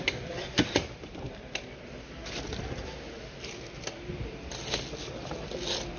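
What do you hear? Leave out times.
Clicks, knocks and rattles of suitcases being handled, including a telescopic trolley handle being gripped and moved, over the steady hum of a shop.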